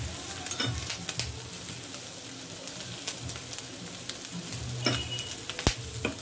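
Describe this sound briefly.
Rohu fish pieces sizzling as they fry in mustard oil in a kadai, a steady hiss with scattered spits from the oil.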